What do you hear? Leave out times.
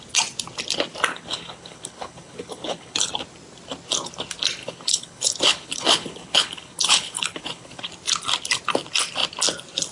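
Close-miked crunching and chewing of whole raw shrimp in soy marinade: many quick crackles and clicks from the shells.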